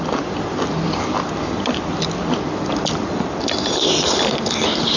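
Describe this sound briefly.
A person chewing and biting raw shrimp in a spicy seafood salad, heard close up.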